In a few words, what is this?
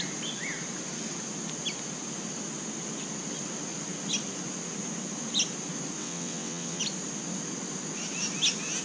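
birds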